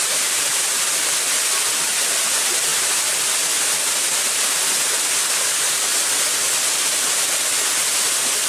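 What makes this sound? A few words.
water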